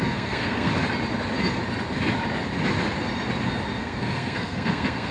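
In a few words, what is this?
freight train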